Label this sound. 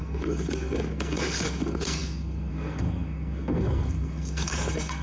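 kitchenware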